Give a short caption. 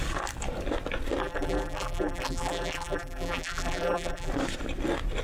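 Close-miked biting and chewing of crispy breaded fried chicken, a continuous run of crunches and crackles.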